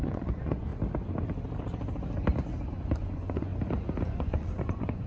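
Aerial fireworks bursting in quick, uneven succession, many overlapping bangs over a continuous low rumble.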